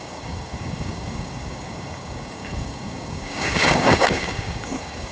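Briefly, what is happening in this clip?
A golf iron swung at the ball.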